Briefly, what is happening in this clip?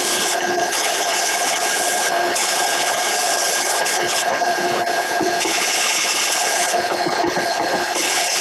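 Abrasive blasting in a blast cabinet: a steady hiss from the blast gun's nozzle that drops out briefly several times as the blast is stopped and restarted, over a steady hum, with a few light knocks.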